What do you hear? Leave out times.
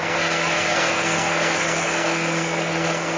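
Tomato-onion masala sizzling in a kadai as a spatula stirs in freshly added ground spices.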